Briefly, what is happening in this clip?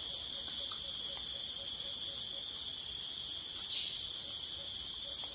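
Steady, high-pitched drone of a forest insect chorus.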